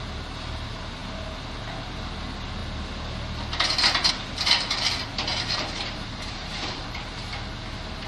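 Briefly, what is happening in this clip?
Metal clinks of a screwdriver and fittings on a wall-mounted gas water heater's pipework.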